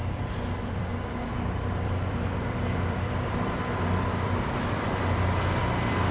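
Loram rail grinder train's diesel power car running as it approaches, a steady low engine note growing gradually louder.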